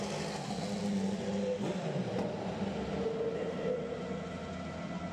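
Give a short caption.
Racing-circuit engine noise: a steady mechanical drone.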